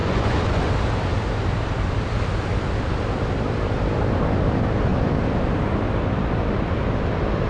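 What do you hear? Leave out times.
Steady hiss of surf breaking and washing up a flat sandy beach, over a low rumble of wind buffeting the microphone.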